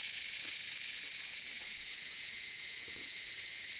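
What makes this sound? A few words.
animal chorus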